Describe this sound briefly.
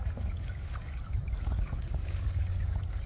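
Water trickling and splashing off a wire-mesh muskrat colony trap as it is lifted out of a shallow ditch, with a few light knocks from the cage and a steady low rumble underneath.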